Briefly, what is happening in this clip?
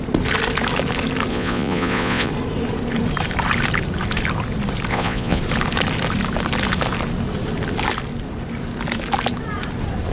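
Hands swishing and squelching through thick clay-muddy water in a plastic tub.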